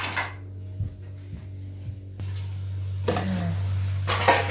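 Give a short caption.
A metal spoon clinks and scrapes against an aluminium cooking pot as chopped onions are stirred, with pots and lids knocking now and then.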